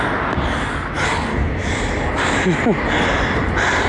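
Heavy, gasping breaths of a person out of breath from running, a breath roughly every second.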